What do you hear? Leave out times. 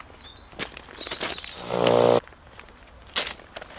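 Footsteps along an overgrown railway trackbed.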